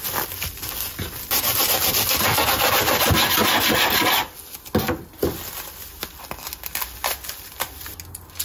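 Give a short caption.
Cling film crinkling.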